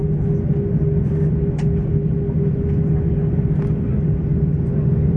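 Cabin noise of an Airbus A340-600 moving on the ground: a steady engine hum with a constant mid-pitched tone over a low rumble, and a faint click about one and a half seconds in.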